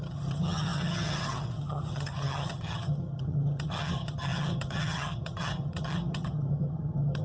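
Small plastic remote-control toy car's electric motor and gears whirring as it drives, with a rattle of clicks now and then.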